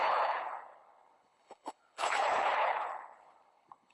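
Two 9mm shots from a Sig Sauer P320 pistol about two and a half seconds apart, each followed by a steel target ringing as it is hit.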